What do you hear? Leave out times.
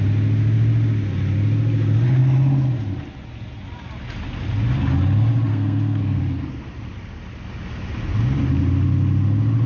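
Off-road rock crawler's engine revved hard in repeated bursts while climbing rocks through a creek.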